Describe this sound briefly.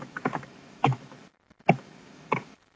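Typing on a computer keyboard.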